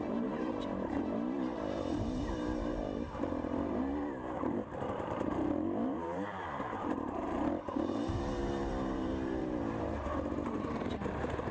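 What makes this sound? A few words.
dirt bike engine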